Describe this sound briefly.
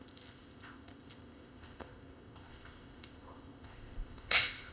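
Kitchen utensil scraping and tapping against a bowl as a thick cheese mixture is scooped out and spread into a steel cake ring: scattered light clicks and knocks.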